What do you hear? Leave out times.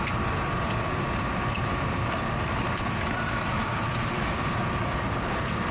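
Steady low background rumble of outdoor ambience with a faint steady hum and a few soft ticks.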